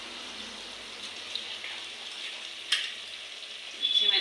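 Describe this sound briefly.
Raw mutton pieces being dropped by hand into fried onions in hot oil in an aluminium pressure cooker.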